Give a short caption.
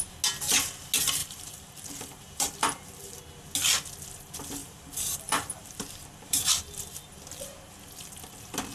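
Metal spatula scraping and knocking against a stainless-steel kadhai at uneven intervals as grated bottle gourd is stirred, over a faint sizzle of the gourd frying in ghee while its water cooks off.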